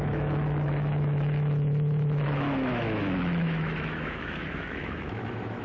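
Propeller aircraft engine droning steadily, then falling in pitch a little past halfway as the plane passes by.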